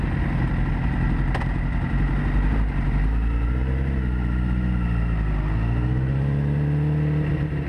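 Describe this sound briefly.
Sport motorcycle engine running under the rider.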